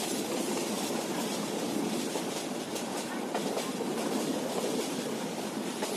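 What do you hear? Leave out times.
Passenger train rolling along at speed: a steady rumble of steel wheels on the rails with rapid clicking and a rushing hiss, heard from a coach window.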